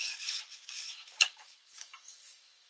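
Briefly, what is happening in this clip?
Pine door-frame pieces and panel being handled and fitted together on a wooden workbench: a string of wooden clicks and taps.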